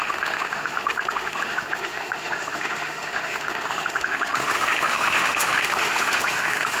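Bottle gourd curry boiling in an aluminium kadai, a dense patter of small bubbling pops that grows louder about four and a half seconds in.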